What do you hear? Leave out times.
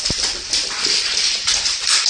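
Siberian husky puppies scampering on a wooden floor, their claws clicking and pattering in quick irregular runs.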